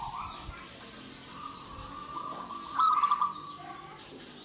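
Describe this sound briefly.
Zebra dove (perkutut) singing.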